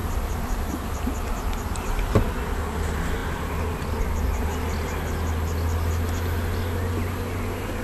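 Honey bees buzzing steadily around an opened hive while its frames are being inspected.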